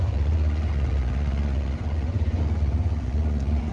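Motorcycle engine running with a steady low hum as it rides along, over a noisy haze of road and wind noise.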